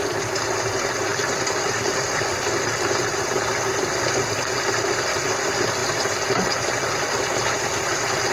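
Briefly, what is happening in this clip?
A pan of beef tendon stew simmering steadily on the stove, with a few sharp clicks of metal tongs against the pan and bowl.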